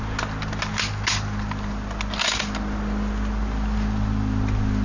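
Steyr Scout bolt-action rifle handled by hand: a series of sharp metallic clicks and clacks from the action, two loud ones about a second in and the loudest, slightly longer clack about two and a half seconds in.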